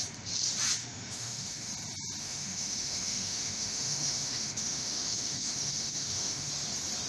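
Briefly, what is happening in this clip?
Compressed-air paint spray gun hissing as it sprays base coat onto a car bumper.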